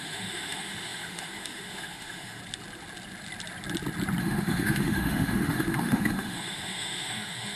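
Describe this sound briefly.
Scuba diver breathing through a regulator underwater.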